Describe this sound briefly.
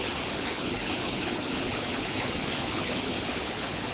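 Hail mixed with rain pelting a balcony deck, its potted plants and a glass door in a short squall.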